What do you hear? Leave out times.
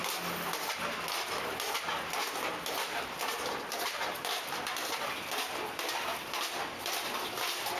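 Continuous rustling with dense, irregular knocks and thumps from walking along a paved sidewalk with a handheld camera.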